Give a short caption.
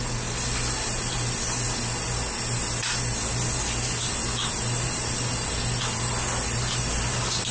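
Steady low electrical hum and hiss with a thin high whine, with a few faint, scattered clicks as hair rollers are handled.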